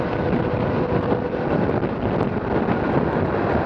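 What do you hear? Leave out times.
CP 2000 series electric multiple unit running on the track, heard from an open window: steady wheel-on-rail and wind noise with a faint whine drifting down in pitch.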